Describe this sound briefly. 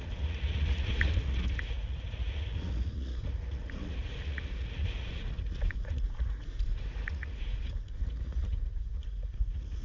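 Snowboard running through deep powder snow, a hiss of sliding snow that swells and fades, under a heavy low rumble of wind buffeting the action camera's microphone, with scattered light clicks.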